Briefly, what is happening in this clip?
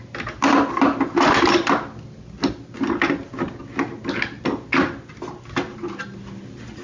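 Aeron office chair's plastic seat and frame parts handled and fitted together.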